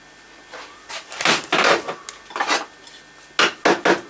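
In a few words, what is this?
hand tools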